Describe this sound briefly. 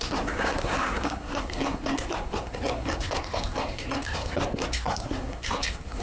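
Close-up crunching and biting of crumbly frozen ice eaten by the spoonful: a dense, continuous crackle of small crunches.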